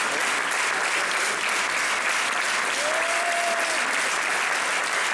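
Theatre audience applauding steadily after an orchestra performance. About two and a half seconds in, one voice in the crowd gives a single drawn-out call that rises and falls.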